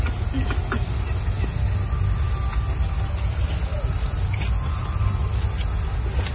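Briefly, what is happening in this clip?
A steady, high-pitched insect chorus over a low rumble, with a few faint clicks and short chirps.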